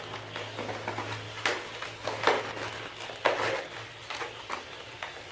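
Kittens scrabbling and shuffling about in a plastic crate: scattered soft scrapes and knocks, the sharpest a little after one and a half seconds in and near three and a half seconds in. A low steady hum runs underneath and fades out about three and a half seconds in.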